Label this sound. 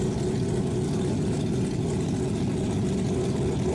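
car engine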